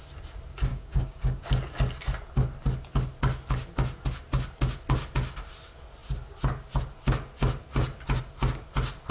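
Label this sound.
carton tapping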